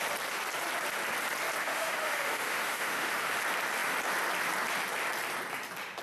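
Audience applauding steadily, tapering off near the end.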